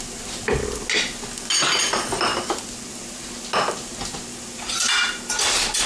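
A wooden spatula knocking against a nonstick wok of fried rice and then being set down, followed by clinks and clatters of dishes as a plate is fetched. A faint sizzle from the pan runs underneath.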